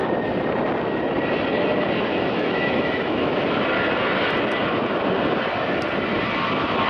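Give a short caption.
Boeing 737-800's CFM56-7B turbofan engines running at takeoff thrust during the takeoff roll.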